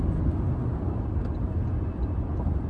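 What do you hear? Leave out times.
Inside the cabin of a 2025 Toyota Camry LE hybrid: steady road and tyre rumble.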